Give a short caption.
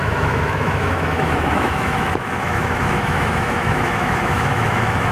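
Homemade used-oil stove burning with its blower: a steady rushing roar with a low hum.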